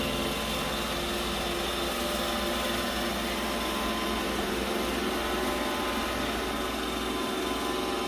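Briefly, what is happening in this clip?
iRobot Roomba i7 robot vacuum running on a hardwood floor.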